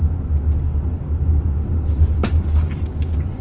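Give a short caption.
Road and tyre noise inside the cabin of a moving Jaguar I-Pace electric car: a steady low rumble, with a faint whine that rises and falls in pitch now and then and a few sharp clicks.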